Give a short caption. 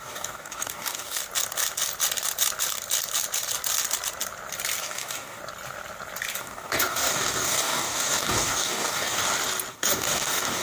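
A pot of river snails in their shells boiling hard in tomato broth.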